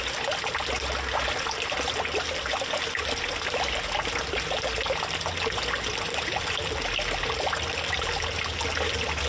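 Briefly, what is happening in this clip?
Small fountain pump in a backyard pond spraying water that splashes and trickles steadily back onto the surface, with a constant patter of fine droplets.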